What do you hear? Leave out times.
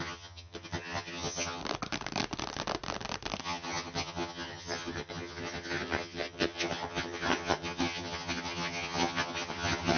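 Clear plastic makeup pouch crinkled and handled right against the microphone.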